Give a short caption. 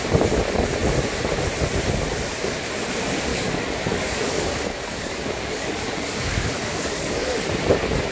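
A tall waterfall pouring into its plunge pool: a steady rush of falling water and spray, with wind buffeting the microphone.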